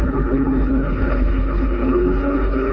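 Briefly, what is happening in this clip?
Mitsubishi Lancer Evolution X race car's turbocharged 2.0-litre four-cylinder engine heard from inside the cabin at speed, its pitch climbing under acceleration and dropping back several times at upshifts. A steady low drone of road and wind noise runs under it.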